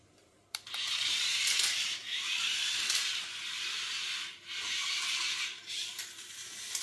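Remote-control transforming toy car's small geared motors whirring and grinding, with its wheels scuffing on floor tile, as it moves and folds from robot back into car form. The whirring starts with a click about half a second in and runs in several spells with short breaks, with another click near the end.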